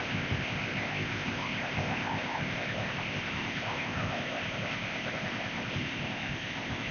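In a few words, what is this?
river weir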